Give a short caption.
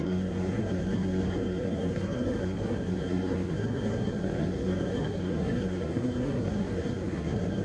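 Skyranger Classic microlight's engine and propeller running steadily in flight, heard from inside the cockpit.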